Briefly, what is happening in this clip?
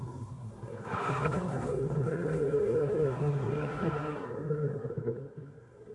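Car driving with engine and road noise, heard from a camera mounted on the car's roof.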